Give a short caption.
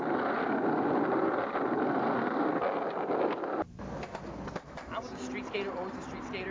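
Skateboard rolling over rough pavement, with a dense run of clacks and knocks from the board and wheels, heard through thin old camcorder audio with almost no bass.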